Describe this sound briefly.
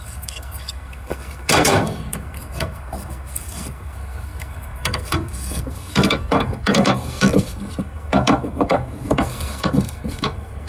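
Wrench clinking and tapping against steel hydraulic line fittings as loosened fittings are worked off a tractor backhoe.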